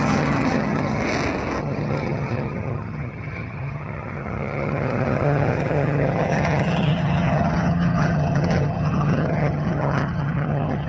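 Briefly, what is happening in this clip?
Lockheed Martin F-22 Raptor jet, its twin Pratt & Whitney F119 turbofans giving a loud rushing roar during a display pass.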